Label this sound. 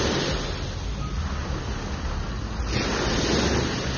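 waves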